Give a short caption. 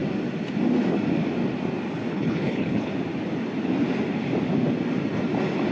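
A Class 66 diesel locomotive passes close by at the head of a coal train.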